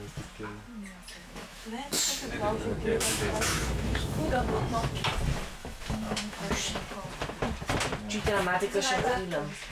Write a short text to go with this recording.
together with a group of youngsters in the train to Maribor, waiting for departure. train staff changes here, the austrians have left and the slowenians take over. (tech: SD702, Audio Technica BP4025)